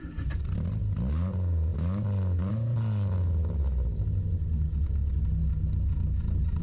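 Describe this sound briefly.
Innocenti Coupé's small BMC A-series four-cylinder engine being driven hard, its pitch climbing under acceleration and dropping back again and again as it shifts through the gears.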